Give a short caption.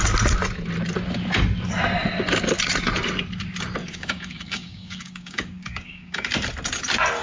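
Keys jangling and a run of sharp clicks and knocks as a person climbs into the driver's seat of a Jeep Grand Wagoneer, with a low steady hum underneath.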